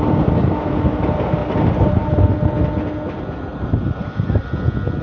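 Running noise of a moving electric local train heard from an open coach doorway: a steady, loud rumble and rattle of the wheels on the track. A steady hum runs under it and fades out about three seconds in.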